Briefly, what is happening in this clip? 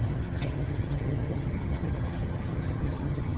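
Passenger train coaches rolling past close by, with a continuous low rumble and wheels clacking irregularly over rail joints.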